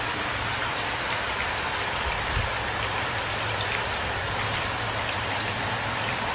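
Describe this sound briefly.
Steady rain falling.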